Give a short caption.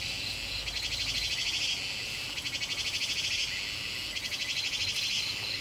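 Insects and frogs calling.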